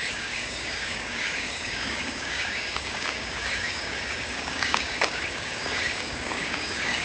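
Woodland insects calling: a dense chirring haze with one steady high-pitched drone on top, starting after a brief silence. A few light clicks stand out about four and a half seconds in.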